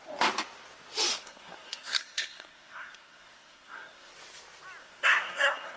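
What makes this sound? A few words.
animal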